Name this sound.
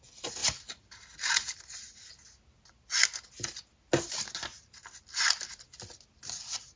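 scissors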